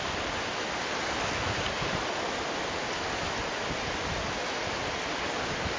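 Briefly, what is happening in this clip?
Small lake waves washing onto a sandy shore, a steady rushing.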